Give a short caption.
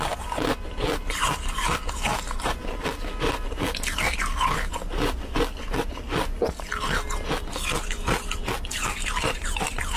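Close crunching and chewing of thin discs of frozen milk ice: many quick, irregular crisp cracks as the ice is bitten and broken up in the mouth.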